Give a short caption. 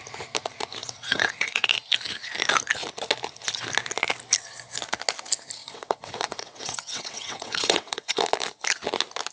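Close-miked crunching and chewing of pieces of baked clay pot: irregular sharp cracks as the pieces are bitten, with chewing between them.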